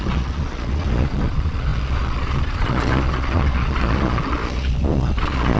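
Wind rushing over the microphone of a camera on a mountain bike rider descending fast, with the tyres rumbling and the bike knocking and rattling over the dirt trail.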